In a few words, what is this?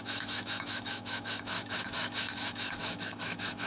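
hand sanding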